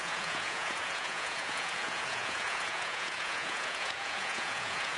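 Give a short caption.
Large audience applauding: dense, steady clapping that holds at an even level.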